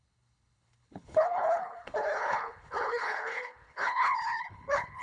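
Harsh, noisy animal cries in three bursts starting about a second in, followed near the end by shorter pitched, yelping cries.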